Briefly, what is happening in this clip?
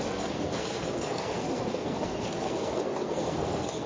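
New York City subway W train pulling out of a station and running along elevated track.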